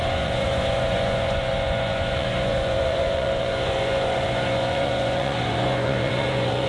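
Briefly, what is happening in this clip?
Leaf blower running at a steady speed.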